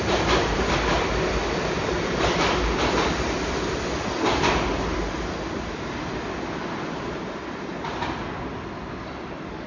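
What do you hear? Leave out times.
New York City subway train running along the station platform: a loud steady rumble of wheels on rail, broken by repeated sharp clacks.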